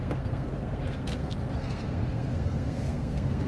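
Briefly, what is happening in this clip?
Steady low engine and road rumble of a pickup truck heard from inside the cab while driving.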